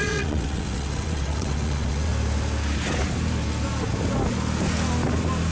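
Steady engine and road hum of a moving motor vehicle, heard from inside it. A horn gives two short toots right at the beginning.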